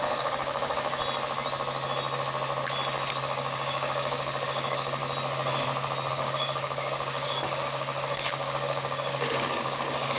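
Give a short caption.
Homemade iron-core axial flux pulse motor running steadily, with a rapid pulsing buzz over a steady low hum.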